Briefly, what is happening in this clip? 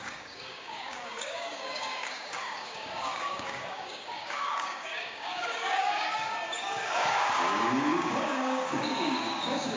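Live basketball game sound in a large gym: a basketball bouncing on the hardwood court amid indistinct voices of players and crowd, all echoing.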